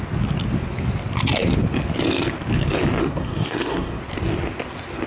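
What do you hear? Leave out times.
A person biting and chewing crunchy fried food close to the microphone.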